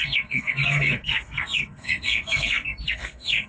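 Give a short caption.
Bantam chickens calling.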